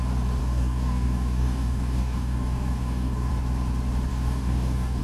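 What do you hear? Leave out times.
Tour boat's engine running steadily under way, heard from on board as a loud low drone.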